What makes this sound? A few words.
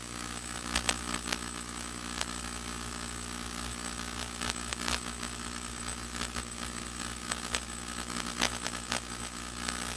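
electrical hum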